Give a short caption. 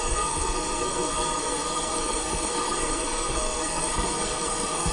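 Underwater engine noise from cruise ships and their tenders: a steady hum of many held tones at once, with a few short low knocks.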